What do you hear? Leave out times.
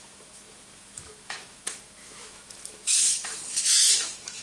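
Plastic water bottle being unscrewed: two short hissing bursts as the cap is twisted open, with clicks and crinkles from the bottle and cap being handled before and after.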